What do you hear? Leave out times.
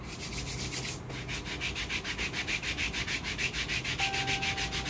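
A hand rubbing quickly back and forth over a hair-removal paper strip pressed onto waxed skin of the shin, in fast, even strokes, to set the strip.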